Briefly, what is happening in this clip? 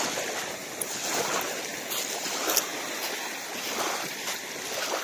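Small waves lapping and washing at the shoreline, a steady, uneven slosh of shallow water.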